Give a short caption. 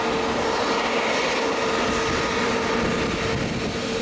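Airbus A321neo's CFM LEAP-1A turbofan engines running at taxi power: a steady jet whine with a held tone over a rushing hiss.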